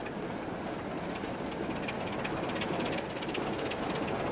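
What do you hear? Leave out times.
Diesel locomotive hauling passenger coaches approaches, the sound growing steadily louder.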